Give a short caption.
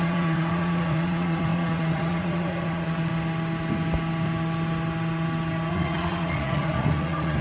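A steady electrical or mechanical hum made of several steady tones.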